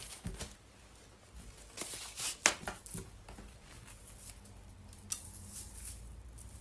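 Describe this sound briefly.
Packaging wrap being handled and pulled open by hand.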